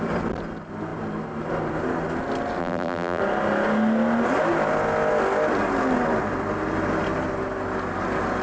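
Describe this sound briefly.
Race car engine running hard, heard from inside the stripped cockpit, its pitch rising and falling as it revs through the corners and gears.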